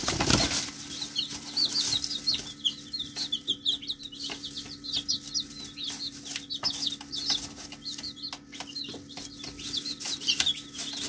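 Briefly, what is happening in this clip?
Month-old chicks peeping almost continuously in quick, short, high chirps that fall in pitch.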